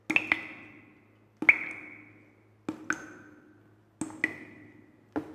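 Water dripping into a puddle: separate sharp plinks with short ringing tails, about one a second, several in quick pairs.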